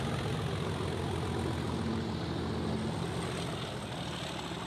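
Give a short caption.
Railway train at a station.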